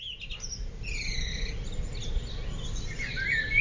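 Birds chirping and singing, several short rising and falling calls overlapping over a faint low background rumble, fading in from silence at the start.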